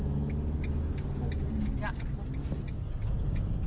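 Camper van engine and road noise heard inside the cab while driving, a steady low rumble.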